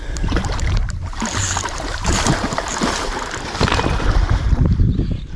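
Water splashing as a hooked salmon thrashes at the surface close to the bank, with wind buffeting the microphone and short knocks. The splashing is densest in the middle.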